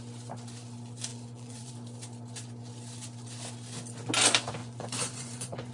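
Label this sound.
dishes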